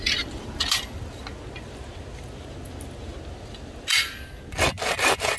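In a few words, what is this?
bow saw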